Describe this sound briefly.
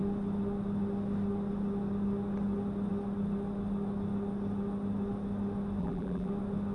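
Steady drone inside a moving bus: engine and road noise under an even low hum.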